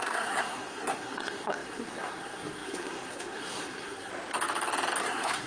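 Ping pong ball bouncing on hard surfaces: two spells of rapid clicking bounces, each about a second long, one at the start and one about four and a half seconds in, with a few single taps between.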